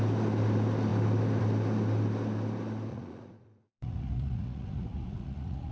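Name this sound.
boat engine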